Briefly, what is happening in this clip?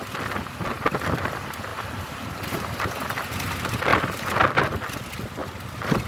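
Road and wind noise of a moving vehicle heard from inside it.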